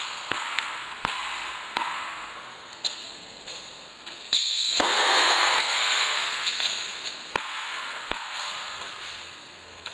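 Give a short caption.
Tennis balls struck with a racket in an echoing indoor hall: sharp pops at irregular intervals over a loud hiss that swells and fades.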